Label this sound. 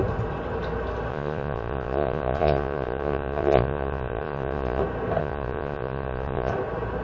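running tap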